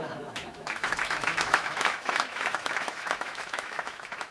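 A theatre audience applauding: many hands clapping. The clapping builds up about a second in and thins out near the end.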